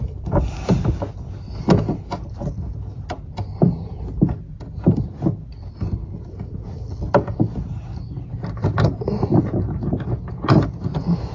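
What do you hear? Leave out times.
Irregular clicks and knocks of a coil-spring gas pedal's pivot pin, spring and rod being worked into place by hand under a car's dash.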